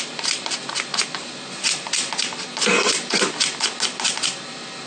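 Knife blade scraping down lamb rib bones against a cutting board, an irregular run of short sharp scrapes and clicks, as meat and sinew are cleaned off the bones in French trimming.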